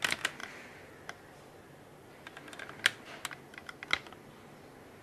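Light, sharp clicks and taps at irregular intervals, about a dozen, over faint room noise.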